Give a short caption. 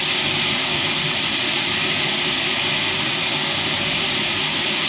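Hot air rework station blowing a steady hiss of hot air onto a laptop motherboard MOSFET, heating its solder to desolder and lift the part off.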